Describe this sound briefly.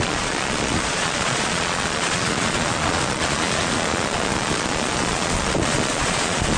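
Sea surf breaking and washing over coastal rocks in a steady rush, with gusts of wind buffeting the microphone now and then.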